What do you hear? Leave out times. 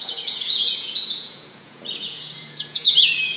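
Songbirds singing.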